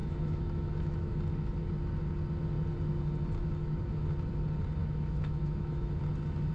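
Steady cabin rumble of an Airbus A319 taxiing after landing, its engines at low taxi thrust heard through the fuselage as an even low hum.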